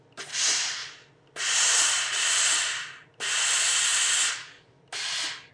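Hose-fed steam iron giving four bursts of steam hiss, each starting sharply and fading over half a second to a second and a half, while it presses a fold into heavy bag canvas.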